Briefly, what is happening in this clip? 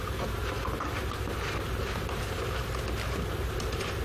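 Light rustling and scattered small clicks of wood-shaving bedding and a cardboard box as a hedgehog shuffles out from under the box, over a steady low hum.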